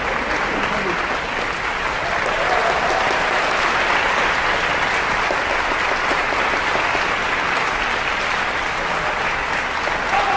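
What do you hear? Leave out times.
Audience applauding steadily in a concert hall.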